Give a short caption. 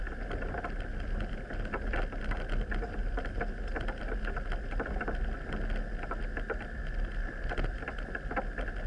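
Vehicle driving slowly along a muddy, rutted forest track, heard from an onboard camera: steady engine and tyre noise with a constant hum, a deep rumble and continual crackling.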